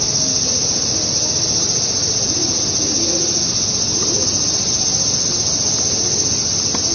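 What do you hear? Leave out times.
Dense chorus of cicadas: a steady, high-pitched drone that does not let up.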